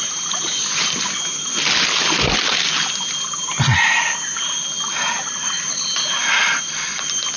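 A few knocks and rattles from handling a river fish trap and its catch, the loudest about two and a half seconds in, with a few sharp clicks near the end. Under them runs a steady high insect hum.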